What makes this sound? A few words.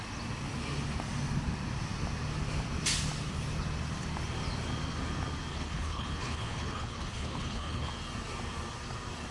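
road traffic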